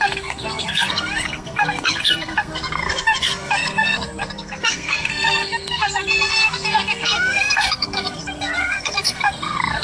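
A dense, overlapping chorus of waterbird calls: Eurasian coot calls mixed with other rail calls in an edited lure recording, with many short rising and falling notes layered on top of one another.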